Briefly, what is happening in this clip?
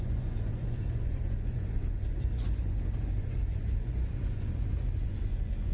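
Steady low drone of a car's engine and road noise, heard from inside the moving vehicle.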